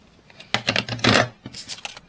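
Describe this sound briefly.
Foam ink blending tool dabbed and rubbed over embossed cardstock, a long run of soft scratchy taps.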